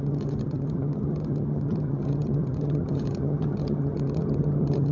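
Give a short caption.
Car cabin noise while driving: a steady low drone of engine and tyres on the road, with frequent light ticks and rattles.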